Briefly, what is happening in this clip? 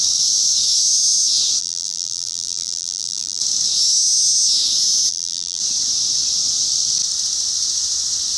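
Chorus of 17-year periodical cicadas.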